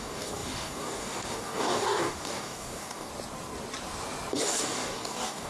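Close-miked eating sounds: soft, wet chewing of mousse cake, with a couple of sharp clicks of cutlery, one past the middle and one near the end.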